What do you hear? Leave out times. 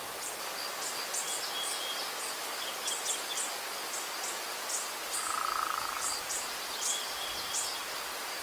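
Spring hillside ambience: a steady high insect buzz with many quick high ticks, and several birds singing short held and trilled notes.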